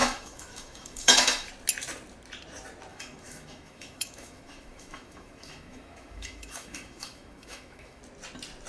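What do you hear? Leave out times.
Eating by hand from plates: the silver rings on the eater's fingers knock and clink against the plates as he scoops food, with many small clicks and a few sharp clinks.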